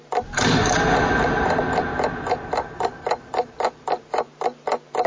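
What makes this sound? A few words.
clock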